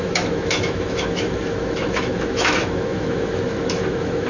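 Toilet paper being pulled from a railcar restroom's dispenser: a series of short crisp paper sounds, with a longer one about two and a half seconds in. Underneath runs the steady hum of the moving train car, with one held tone.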